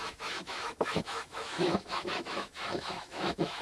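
A ceramic trim-coat wipe being scrubbed back and forth by hand over the faded, chalky textured black plastic of a utility-vehicle door panel. It makes a faint, quick rubbing sound in short repeated strokes.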